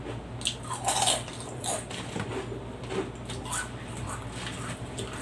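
Crisp potato chips crunching in irregular bursts as they are chewed, with chips crackling and rustling as fingers pick through them in a plastic tray.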